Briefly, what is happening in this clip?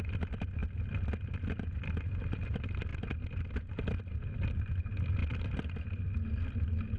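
Mountain bike rolling over a rough dirt trail.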